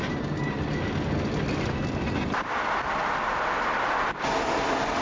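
Road and engine noise of a moving car heard from inside the cabin, a steady low rumble. A little under two and a half seconds in it changes abruptly to a hissier, rushing noise with much less rumble.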